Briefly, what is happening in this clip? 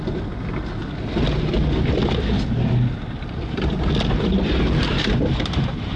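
Off-road 4x4 creeping down a steep rocky trail, heard from inside the cab.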